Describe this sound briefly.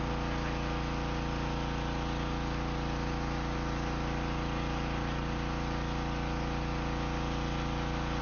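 Harbor Freight 2500 PSI gas pressure washer running steadily, its 160cc 4 HP engine under the hiss of the spray.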